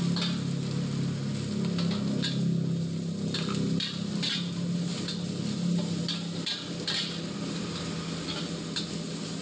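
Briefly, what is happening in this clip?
Egg and garlic sizzling in a hot steel wok while a long-handled steel wok spatula stirs and scrapes through them, striking the wok again and again with short metallic clanks.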